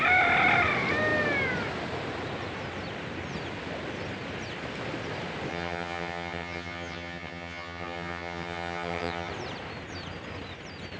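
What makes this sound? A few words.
rooster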